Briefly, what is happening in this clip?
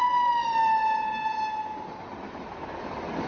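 Locomotive horn sounding one long tone as the train approaches at speed, its pitch dropping as the locomotive passes.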